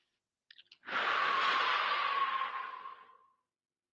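A man breathing out in one long, audible sigh close to a headset microphone: the deliberate deep breath that closes a round of EFT tapping. A faint whistle runs through the exhale, and a couple of faint clicks come just before it.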